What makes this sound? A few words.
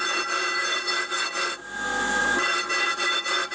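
metalworking tools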